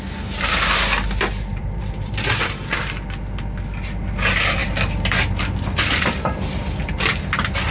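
Crushed ice in a fishing boat's fish hold crunching and shifting, with scattered clicks and knocks, over the steady low hum of the boat's engine.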